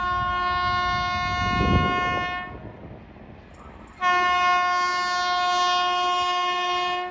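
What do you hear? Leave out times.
WAP7 electric locomotive's horn sounding three long blasts as the express approaches at speed, the last one dropping in pitch as the locomotive passes.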